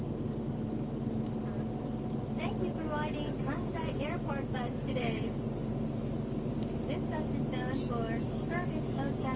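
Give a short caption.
Inside a moving airport limousine bus: steady engine drone and road noise.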